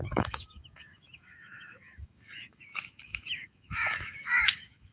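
Crows cawing with other birds calling in short, scattered calls, the loudest about four seconds in.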